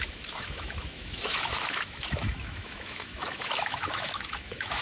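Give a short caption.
Shallow water sloshing and trickling.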